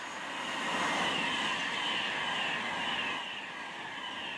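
Virgin Trains Class 390 Pendolino electric train passing at speed, a loud rush of wheel and rail noise that builds to its loudest about a second in and holds as the carriages go by.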